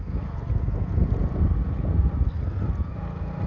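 Wind buffeting the microphone of a phone filming from a moving vehicle, with the vehicle's low rumble underneath; the noise is steady.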